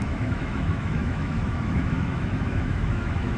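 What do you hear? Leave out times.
Dirt bike engines running and revving among street traffic: a steady low engine drone.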